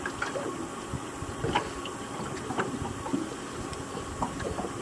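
Water lapping and splashing at the side of a small fishing boat, with light knocks and handling noises, as a just-short fish is let back into the water.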